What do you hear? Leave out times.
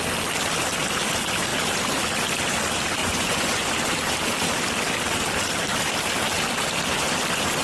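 Steady rushing noise of falling or running water.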